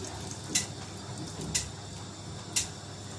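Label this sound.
clock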